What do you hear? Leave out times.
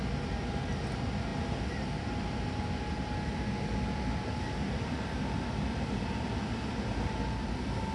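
Seibu 6000 series electric train running, heard from inside the car: a steady rumble of wheels on rail, with the Hitachi GTO-VVVF traction motor whine slowly rising in pitch.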